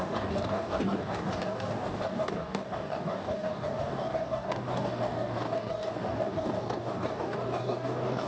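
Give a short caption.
A 15-inch gauge miniature train hauled by two vintage steam locomotives, running along the line with wheels clicking over the rail joints. A steady tone runs under the running noise.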